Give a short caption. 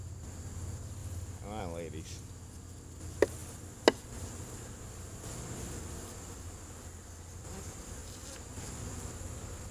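Honeybees buzzing around an open hive box, with single bees flying close past the microphone, their pitch rising and falling.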